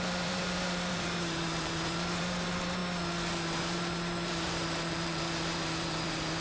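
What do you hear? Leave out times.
Skywalker X5 flying wing's electric motor and pusher propeller running at a steady hum, with wind rushing past the onboard camera.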